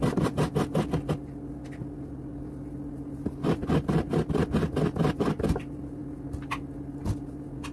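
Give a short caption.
Coconut flesh scraped against the serrated metal blade of a kudkuran, a bench-mounted coconut grater.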